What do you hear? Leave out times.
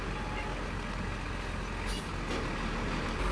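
Heavy construction-machine diesel engine running steadily at a working pace.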